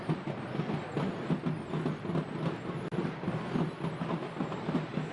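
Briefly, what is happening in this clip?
A vehicle engine running as a parade float moves along the street, with irregular rattling and knocking.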